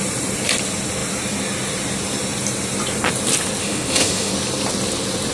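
A few sharp, short knocks as pieces of meat and cow skin are put into a cooking pot, over a faint steady hum.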